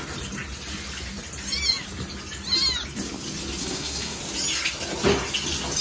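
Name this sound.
kitten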